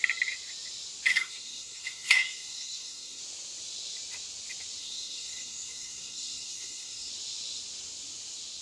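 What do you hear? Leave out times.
Steady high insect chorus throughout.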